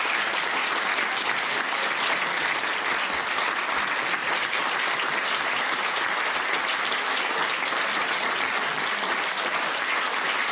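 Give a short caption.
Audience applauding steadily.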